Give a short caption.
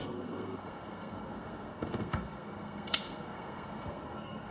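Knife slicing through brown mushrooms.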